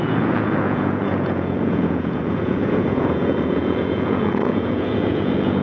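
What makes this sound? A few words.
motorcycle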